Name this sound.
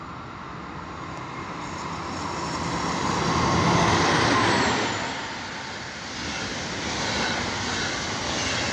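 diesel locomotive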